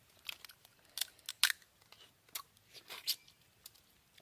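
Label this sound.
crab shell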